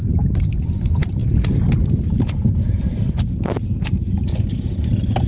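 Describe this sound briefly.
Scattered sharp clicks and taps of live giant freshwater prawns on the wet wooden floor of a fishing boat, over a steady low rumble.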